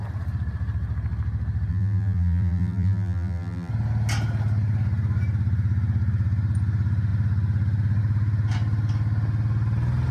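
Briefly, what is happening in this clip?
Side-by-side UTV engine running under load as it climbs steel ramps into a pickup bed, its pitch rising and falling with the throttle.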